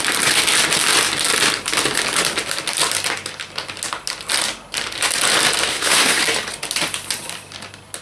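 Crinkling and crackling of a metallised anti-static bag being handled as a motherboard is slid out of it, dying away about a second before the end.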